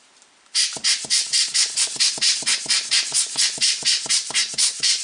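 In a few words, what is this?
air blower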